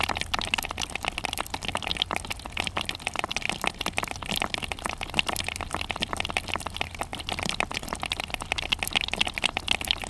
Endemic spider crabs after local experienced fisherman caught them by hand and self made archaic tools.
∞Thank you Û∞
Pontevedra, Galicia / Galiza, España, 4 December 2015